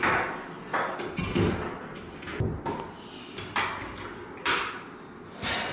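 Parts of a Wilfa ProBaker stand mixer being fitted together by hand, the motor off: a string of sharp clunks and clicks, about one a second, as the stainless steel bowl is seated on the base, the whisk attached and the tilt-head set down.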